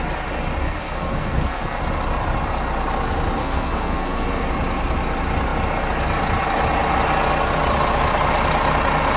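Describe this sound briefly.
Volvo FM 420 truck's diesel engine idling steadily.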